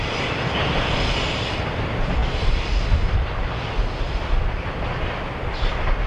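Freight train of tank wagons rolling away along the track: a steady low rumble of wheels on rail with a hiss over it.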